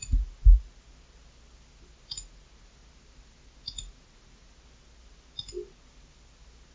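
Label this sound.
computer mouse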